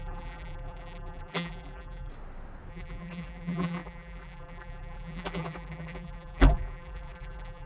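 Car door sounds: sharp clicks and small knocks of handling, then a car door shutting with a heavy thump about six and a half seconds in, over a steady low hum of the car.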